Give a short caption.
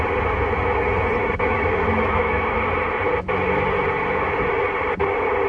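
President Lincoln II+ CB transceiver on AM, its speaker giving out a steady rush of static and interference from the 27 MHz band.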